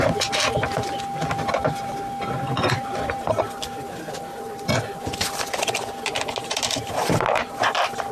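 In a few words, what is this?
table saw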